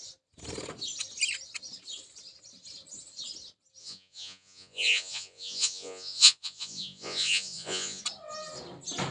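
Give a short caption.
House sparrows chirping: quick runs of short, high chirps in irregular bursts with brief pauses between them.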